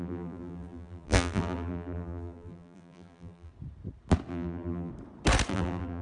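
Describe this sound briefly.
A 3-inch 9-shot willow firework cake firing.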